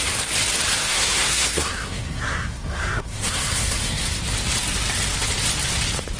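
A few short animal calls, about two to three seconds in, over a steady high hiss of night background noise.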